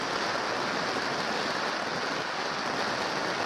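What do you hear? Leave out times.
Steady rush of airflow over the camera microphone on a microlight trike in flight.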